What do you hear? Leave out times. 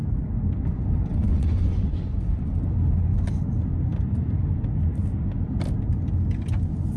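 Low, steady rumble of a car being driven on city streets: road and engine noise.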